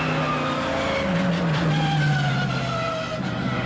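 Race car engine running hard, its pitch dipping and wobbling about one and a half seconds in, then holding lower, with tyres squealing.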